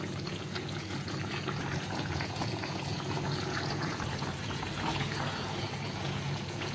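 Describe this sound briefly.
Water simmering in a frying pan, a steady low hum under it with small clicks and crackles.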